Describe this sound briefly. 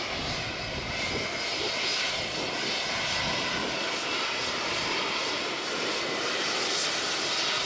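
Jet airliner's engines passing close by.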